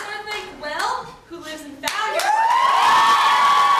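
A small group clapping and cheering. Scattered claps and voices come first, then about halfway through a long, held whoop rises over the clapping.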